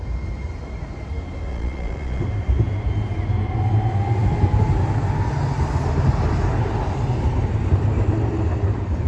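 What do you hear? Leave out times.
A Hiroshima Electric Railway Green Mover Max (5100 series) low-floor tram passing close by on street track.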